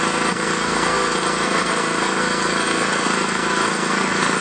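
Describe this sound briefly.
Small petrol engine of an IW Mauki H6.5 mole exterminator running steadily at idle, its exhaust being pushed through a hose into the mole tunnels.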